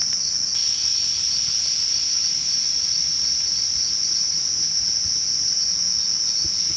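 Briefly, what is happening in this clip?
Insects chirring in one continuous, high-pitched trill.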